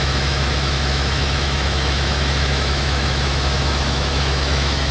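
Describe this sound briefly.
Steady drone of a light single-engine propeller airplane's piston engine and propeller in cruise, heard inside the cockpit with rushing air noise, holding one even pitch throughout.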